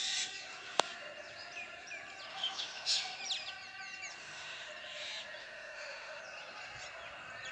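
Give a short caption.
Many birds chirping and calling together in a morning chorus.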